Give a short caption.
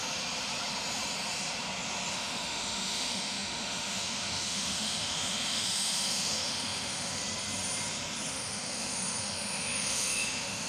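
Bell 407 helicopter's turboshaft engine running, a steady whine over a broad rushing noise, with its high tone creeping slowly upward in pitch.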